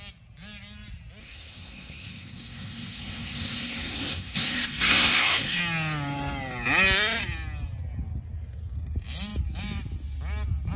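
Large-scale RC car's RCMax 50GT two-stroke gas engine revving hard as the car drives across the grass, its high buzz swooping up and down in pitch. It grows from faint to loudest about halfway through as the car passes close, peaks again briefly, then fades.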